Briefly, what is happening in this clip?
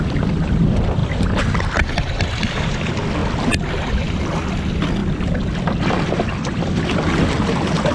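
Water rushing and splashing along the hull of a Hobie Adventure Island sail kayak under way, with wind noise on the microphone. Now and then comes a short sharp slap or knock.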